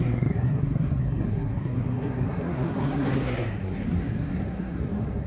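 A motor vehicle engine running steadily with a low hum. About three seconds in, a louder rush of noise swells and fades.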